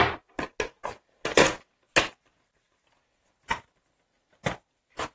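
Small cardboard miniatures box being opened and emptied: a string of short scrapes and clicks from the cardboard flaps, a folded paper leaflet and a plastic sprue being handled. The clicks come close together for the first two seconds or so, then only a few scattered ones.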